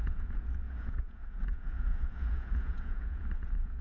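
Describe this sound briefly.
Heavy wind buffeting on an action camera's microphone as a mountain bike descends loose rocky singletrack at speed, with tyres rolling over gravel and frequent short rattles and knocks from the bike over rocks.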